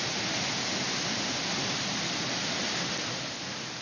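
Steady rush of a waterfall pouring into a rock pool, softening slightly near the end.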